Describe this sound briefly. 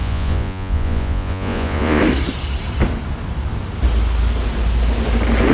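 A hardtail mountain bike's tyres rolling over packed-dirt jumps, in four brief swells as the rider passes, over a steady low rumble of wind on the microphone.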